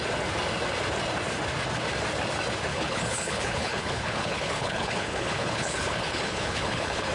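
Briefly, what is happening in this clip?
Loaded coal wagons rolling past, with the steady rumble and clatter of their wheels on the rails.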